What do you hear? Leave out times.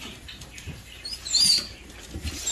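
Conure giving short, repeated chirping calls in clusters of a few at a time.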